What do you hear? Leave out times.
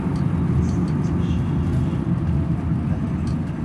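Steady low rumble of engine and tyres inside a moving road vehicle, with a few faint small rattles.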